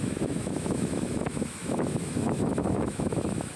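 Strong, gusty storm wind buffeting the microphone: a loud low rumble that swells and dips, easing briefly near the end.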